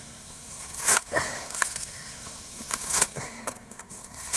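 Fibrous coconut husk being pulled apart and torn off the nut by hand, giving several short, sharp rips, the loudest about a second in and near the end.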